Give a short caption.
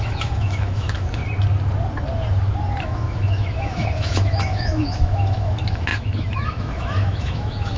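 Domestic chickens clucking on and off, with a few sharp clinks of a spoon against steel dishes.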